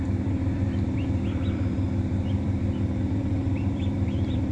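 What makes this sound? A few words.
duckling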